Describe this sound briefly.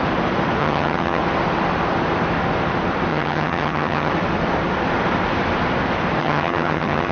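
Steady hum of distant city traffic.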